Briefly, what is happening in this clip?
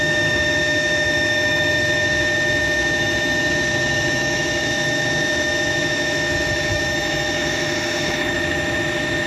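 CNC milling machine with a Fanuc 21i-MB control running a program.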